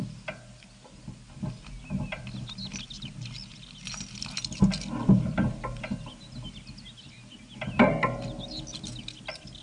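Irregular rattling, clicking and knocking of a bike and its action-camera mount while riding, over a steady low hum, with the hardest jolts about four and a half seconds in and again about seven and a half seconds in.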